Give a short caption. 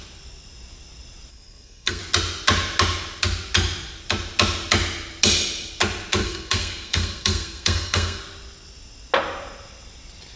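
Hammer tapping on the Cat D3C dozer's pilot control joystick, seating the swivel and plungers down into its housing. A few single blows come first.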